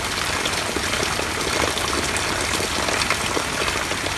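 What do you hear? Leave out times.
Steady rain falling: an even hiss made of many small drop hits.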